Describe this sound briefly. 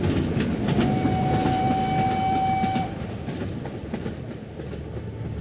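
Steam train running, its wheels clicking over the rail joints.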